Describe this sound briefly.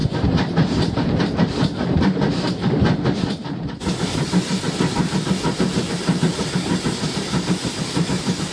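GWR steam locomotive at work, heard from on board.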